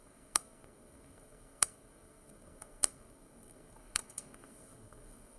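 Small sharp metallic clicks from steel tweezers tapping at a capacitor on an iPhone logic board under the microscope. There are four distinct clicks about a second apart, then a few fainter ticks near the end.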